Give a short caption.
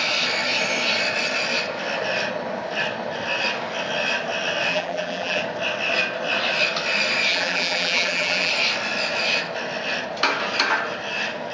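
Wood pellet burner of a portable pizza oven running with its small DC blower fan turned down to 6 volts, so it spins slowly: a steady whir with many small crackles from the burning pellets.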